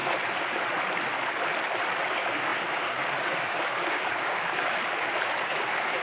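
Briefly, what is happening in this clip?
Shallow stream running over rocks, a steady even rush of water.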